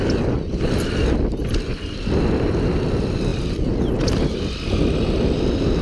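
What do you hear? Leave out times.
Heavy wind buffeting on the camera microphone and tyre noise from a homemade electric bicycle riding fast over a dirt motocross track, with a faint high whine that wavers in pitch.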